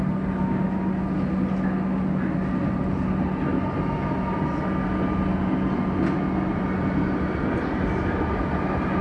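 Melbourne Metro electric commuter train running at speed, heard from inside a carriage: a steady rumble of wheels on rail with a constant whine over it.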